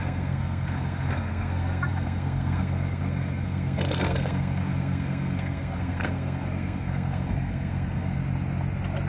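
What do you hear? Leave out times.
Diesel engine of a Caterpillar 302.7D mini excavator running steadily.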